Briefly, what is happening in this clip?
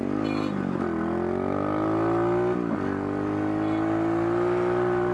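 Pit bike engine running as it is ridden.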